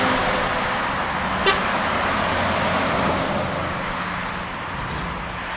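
Road traffic and a vehicle engine running steadily, slowly fading, with one short sharp click a little under one and a half seconds in.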